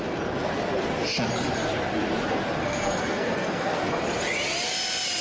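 Small line-follower robot's high-speed electric motors whining, rising steeply in pitch from about four and a half seconds in as it starts its run, over steady crowd chatter.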